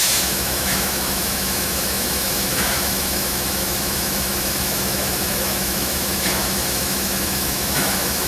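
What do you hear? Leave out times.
NSW C38 class steam locomotive 3801 venting steam from its cylinder drain cocks: a loud, steady hiss.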